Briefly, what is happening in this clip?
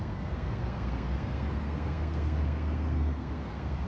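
Diesel engine of a 2017 Pierce Enforcer fire engine running with a low rumble that swells and eases.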